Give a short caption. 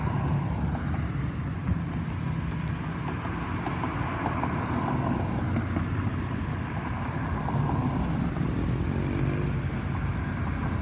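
Boeing 737-800 airliner with CFM56 jet engines passing overhead at altitude: a steady, broad engine noise whose tone shifts slowly as it goes over.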